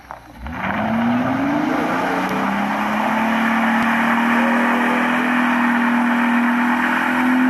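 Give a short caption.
1995 Holden VS Commodore V6 doing a burnout.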